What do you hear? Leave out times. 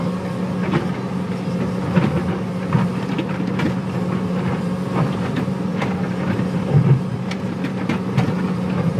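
Hyundai crawler excavator's diesel engine running steadily as its bucket digs into a rocky hillside, with scattered knocks and clatters of rock and stone against the bucket.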